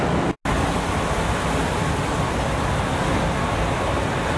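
Steady, loud machinery noise on a ferry's enclosed vehicle deck, a continuous rushing hum with a low rumble, cut off for an instant about half a second in.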